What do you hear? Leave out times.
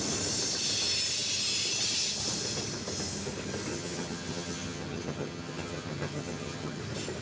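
Loaded coal hopper cars rolling past on steel rails: a steady rumble with clickety-clack of the wheels over rail joints.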